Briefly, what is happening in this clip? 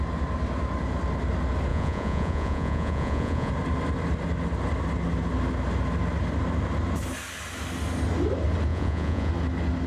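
Loaded coal train of hopper cars rolling past, wheels clacking and a thin steady wheel squeal on the curve. Over it the diesel rumble of a Canadian Pacific GE AC4400CW locomotive working mid-train grows steadily louder as it comes close.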